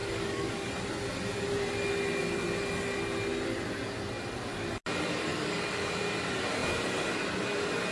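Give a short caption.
Upright vacuum cleaner running steadily as it is pushed over carpet: a constant motor hum with a faint high whine.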